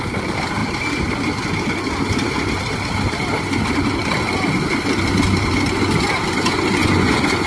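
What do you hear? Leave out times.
Kubota rice combine harvester's diesel engine running steadily while it cuts through a rice paddy.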